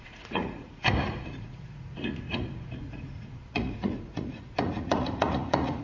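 Rust-bound steel brake rotor on an F250 Super Duty's front hub being whacked and rocked by hand, a string of uneven knocks and clunks that come faster near the end, as it sticks on the hub with rust.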